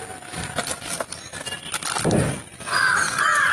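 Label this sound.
crow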